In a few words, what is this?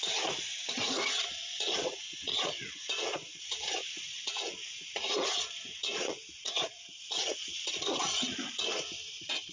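stirring food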